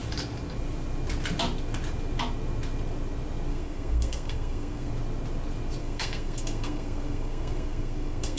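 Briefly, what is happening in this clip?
Scattered clicks of a computer keyboard and mouse as an online sign-up form is filled in.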